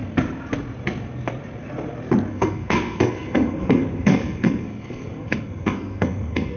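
Footsteps climbing hard stone stairs, a quick even tread of about three steps a second, the loudest steps about halfway through.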